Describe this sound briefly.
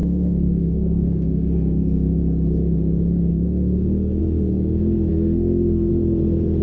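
Polaris RZR side-by-side's turbocharged engine running at low speed over rough trail, heard from inside the cab.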